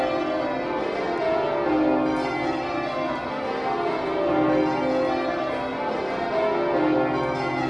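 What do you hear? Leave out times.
The church bells of St Mary-le-Bow (Bow Bells) being change-rung by ringers pulling the ropes.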